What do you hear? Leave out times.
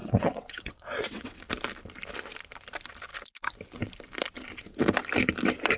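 Close-miked mukbang eating sounds: wet chewing and crunching of grilled chicken, in quick dense clicks.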